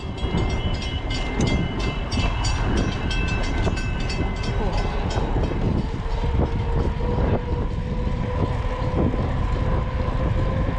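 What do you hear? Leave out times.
A train running close by.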